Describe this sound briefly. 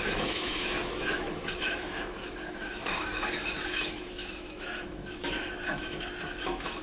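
A utensil stirring in a stainless-steel pot on the stove, knocking and scraping against the pot now and then, over a faint steady hum.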